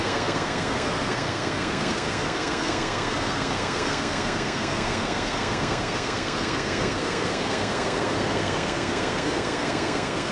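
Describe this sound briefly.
Steady drone of a B-17 bomber's four Wright R-1820 Cyclone radial engines in cruise flight, heard inside the fuselage together with the rush of air past the airframe.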